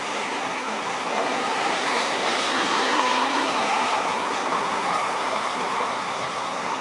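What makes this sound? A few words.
honey bee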